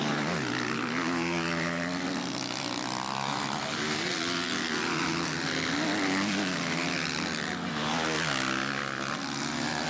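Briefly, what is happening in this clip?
Motocross bike engines revving hard, their pitch climbing and dropping again and again as the throttle is worked, with several bikes overlapping.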